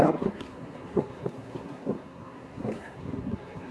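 Wind buffeting an outdoor microphone, with a brief burst of voices at the start and a few short scattered vocal sounds after.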